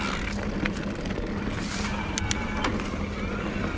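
Bosch CX mid-drive motor of an electric mountain bike humming steadily under climbing load, with riding noise and a few sharp clicks.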